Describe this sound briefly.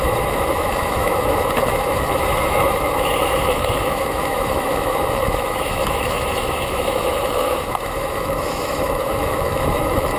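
Steady rush of wind buffeting a handlebar-mounted camera on a road bike moving at speed, mixed with road noise.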